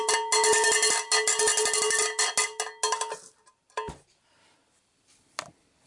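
Cowbell rung rapidly, a fast clatter of strokes over its ringing tone, for about three and a half seconds before it stops and dies away. A single knock follows about half a second later.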